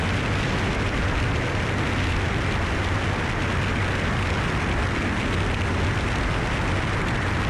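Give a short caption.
Steady wind rush and buffeting on a camera mounted on the wing of a light single-engine plane in flight, over a constant low drone of the piston engine and propeller.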